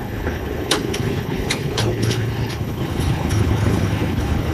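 Sharp clicks and taps of a wooden press and utensils on a large steel paratha griddle, about eight over a few seconds, over a steady low rumble.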